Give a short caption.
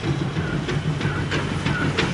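Steam locomotive No. 65, a 1930 Porter 0-6-0, approaches and passes with its train.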